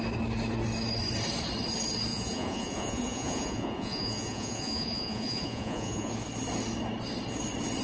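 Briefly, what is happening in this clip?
R160A New York City subway train moving out along the platform and away, its cars rumbling on the track with a steady low hum. High steady wheel squeal comes and goes over the rumble.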